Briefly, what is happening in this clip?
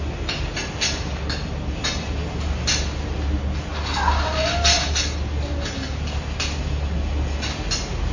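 Spoons and forks clinking and scraping against plates as a family eats, a scatter of short light clicks.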